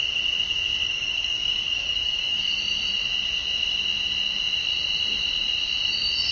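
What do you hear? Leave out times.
Night insect chorus: a continuous, steady high-pitched trill from crickets, starting and stopping abruptly.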